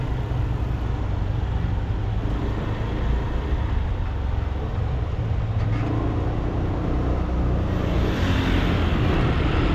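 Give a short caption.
Steady low rumble of road traffic heard while moving along the road, with a vehicle horn giving two short toots.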